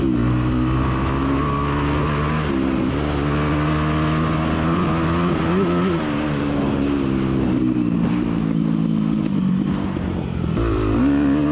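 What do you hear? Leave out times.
Dirt bike engine being ridden hard, its pitch climbing and dropping again and again with throttle and gear changes.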